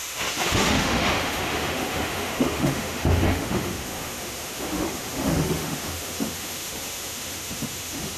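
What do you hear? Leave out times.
Heavy rain falling steadily in a thunderstorm.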